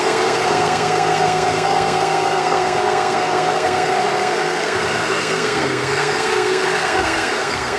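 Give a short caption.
Black & Decker corded jigsaw starting up and running steadily as it cuts a wooden dowel.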